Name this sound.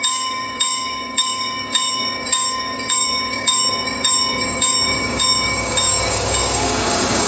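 level crossing bell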